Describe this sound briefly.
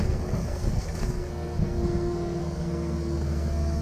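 Cat 306 excavator's diesel engine running under load with a shifting hydraulic whine as the bucket and thumb grab and crush brush, with repeated snaps of breaking branches and knocks.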